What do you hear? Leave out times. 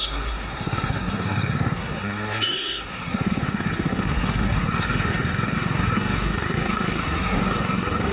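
Motorcycle engines running in city traffic, their pitch rising and falling as they accelerate and ease off, over road and wind noise. Several short vehicle horn honks come from the traffic.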